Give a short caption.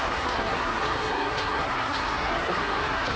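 A steam-hauled GWR autocoach train, with a pannier tank locomotive, running past on the rails.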